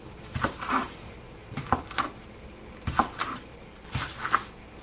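Knife cutting a pineapple sausage into pieces: a series of short knocks, mostly in pairs, about one pair a second.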